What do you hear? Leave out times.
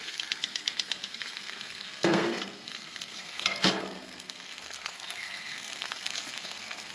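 Breaded cicadas frying in hot oil in a skillet, sizzling and crackling.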